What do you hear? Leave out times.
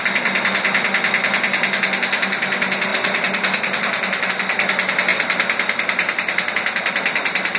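Automatic paper bag and envelope making machines running, a fast, steady mechanical clatter of rollers, shafts and cutting and folding parts cycling.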